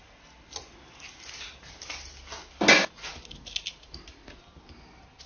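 Metal kitchen tongs and a wire skimmer clicking and scraping against a plate of chicken in sauce, with a short clatter about two and a half seconds in as the loudest sound. Near the end green olives drop from the skimmer onto the plate with soft taps.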